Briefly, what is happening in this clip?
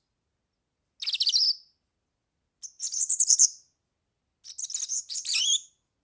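European serin singing.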